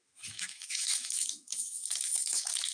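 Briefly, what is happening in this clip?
Foil wrapper of a trading card pack being torn open and crinkled by hand.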